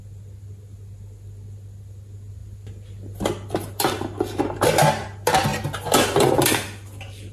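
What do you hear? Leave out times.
Hard plastic case being handled and opened.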